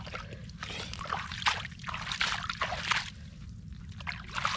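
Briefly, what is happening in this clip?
Hands splashing and sloshing in shallow muddy water, scooping and squeezing out lumps of mud in irregular bursts, over a steady low hum.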